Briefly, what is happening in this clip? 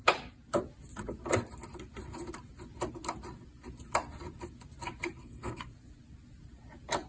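Irregular metal clicks and ticks of a 5 mm Allen key working the disc brake caliper bolts loose on an electric scooter.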